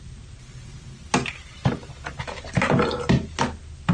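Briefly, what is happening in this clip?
Plastic soaking tub and steel knife being handled in a sink.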